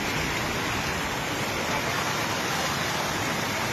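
Floodwater rushing in a fast, turbulent torrent: a loud, steady rushing noise with no let-up.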